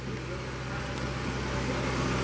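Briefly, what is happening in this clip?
John Deere utility tractor's diesel engine running steadily at low speed as it drives slowly, towing an empty utility trailer, with a couple of faint clinks.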